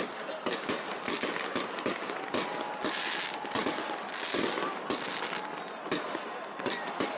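Aerial fireworks going off overhead: a rapid, irregular string of sharp bangs from shells bursting, with two short spells of hissing crackle near the middle.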